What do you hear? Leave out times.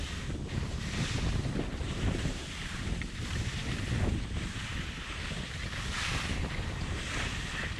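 Wind rushing over a helmet-mounted GoPro microphone on a fast ski descent, giving a heavy, steady low rumble. Over it, the hiss of skis scraping the snow swells and fades with the turns.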